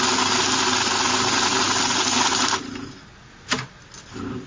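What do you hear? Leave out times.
Secure LD-26M banknote counting machine feeding a stack of notes through, a steady whir of the motor with the rapid riffle of paper, counting about a hundred notes.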